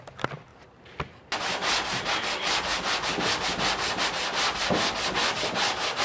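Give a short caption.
Sandpaper on a hand sanding block rubbed back and forth across the painted door panel of a 1994 Ford Mustang GT: block sanding the bodywork, a steady run of quick, rhythmic scraping strokes.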